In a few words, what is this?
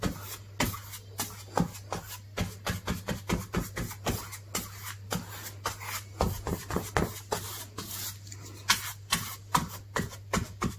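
paintbrush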